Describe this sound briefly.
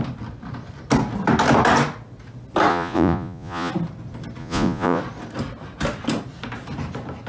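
Cables being unplugged from the back of an Amiga 500 and its plastic case and external drive handled on the desk: a string of irregular clicks, knocks and short rubbing scrapes.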